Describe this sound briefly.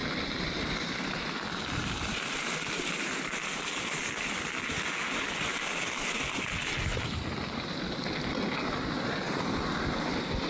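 Riding noise of a Scott E-Genius electric mountain bike on a wet gravel and slush path: a steady rush of tyre noise and wind on the microphone.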